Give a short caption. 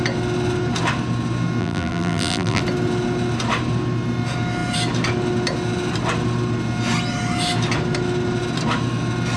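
A 100-ton hydraulic forging press running: its pump motor hums steadily while the ram repeatedly squeezes hot round bar.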